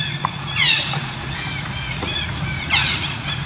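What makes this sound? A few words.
animal call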